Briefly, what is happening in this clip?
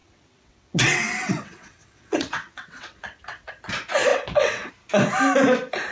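Short bursts of laughing and coughing.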